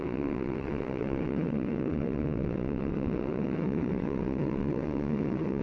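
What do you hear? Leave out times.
Steady rush of surf washing up the beach, mixed with wind buffeting the microphone.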